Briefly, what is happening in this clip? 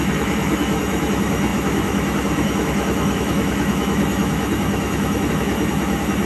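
Indesit front-loading washing machine spinning at low speed, with a steady hum and fast, even pulsing from the motor and drum. The drum is heavily sudsed, and the spin is held back by the excess foam (sudslock).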